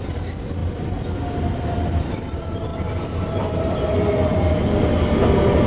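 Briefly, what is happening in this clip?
Kobe Electric Railway electric train running.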